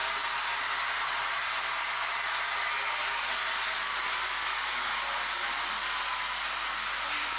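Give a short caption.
Track sound of a greyhound race in progress.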